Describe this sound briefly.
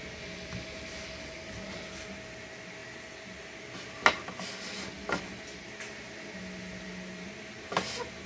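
Steady mechanical hum.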